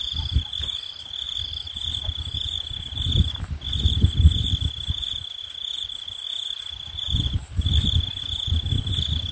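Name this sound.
insect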